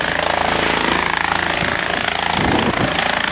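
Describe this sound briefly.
Turbine helicopter hovering low over a helipad, its rotor and engine running loud and steady. The sound starts abruptly.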